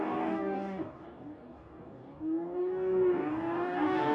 Cattle Market, St Joseph, MO, USA - Cows mooing in a stockyard in St Joseph, Missouri, USA.
Hundreds of cows mooing outside a cattle market, waiting in a stockyard for be sale and sent to some feedlot (for most of them). Sound recorded by a MS setup Schoeps CCM41+CCM8 Sound Devices 788T recorder with CL8 MS is encoded in STEREO Left-Right recorded in may 2013 in St Joseph, Missouri, USA.